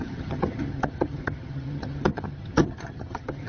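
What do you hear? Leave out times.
Plastic interior trim and clips around the headliner of a 2016 Toyota Camry being pried loose with a plastic trim tool: a busy run of sharp clicks, taps and rattles.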